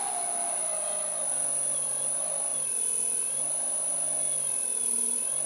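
Spare three-phase electric motor running steadily on a frequency drive, with freshly fitted bearings that have not yet run in. Its hum holds steady under a tone that slowly wavers up and down, with a steady high whine above.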